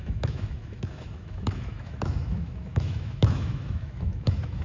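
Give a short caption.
Soccer ball struck and trapped again and again in quick passing and first touches on artificial turf.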